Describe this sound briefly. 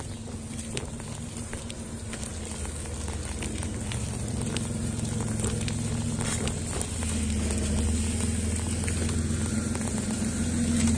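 Mountain bike rolling over a rough, cracked concrete street: a steady crackle of tyres and grit with scattered small clicks.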